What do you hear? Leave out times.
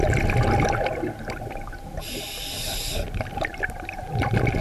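A scuba diver breathing through a regulator underwater.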